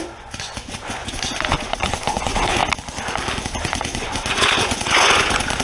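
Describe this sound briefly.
Footsteps and body movement of a player scrambling and running through wet grass and mud, with irregular sharp knocks and scuffs close to the head-mounted camera.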